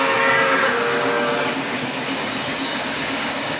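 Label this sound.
model train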